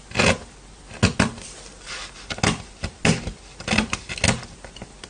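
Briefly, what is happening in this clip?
A craft knife blade cutting and crumbling dry, brittle soap.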